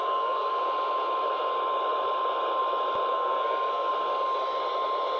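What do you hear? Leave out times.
Midland NOAA weather radio hissing with static.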